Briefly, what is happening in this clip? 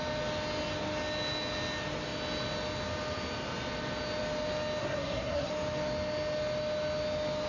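Omnitech Selexx PAL CNC router machining a sheet: a steady whine of several held tones over a continuous rushing noise.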